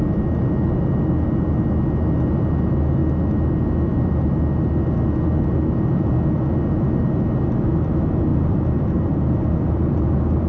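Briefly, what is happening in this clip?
Boeing 737-800 cabin noise heard from a window seat beside the CFM56-7B engine during the climb: a steady, deep drone of engine and airflow.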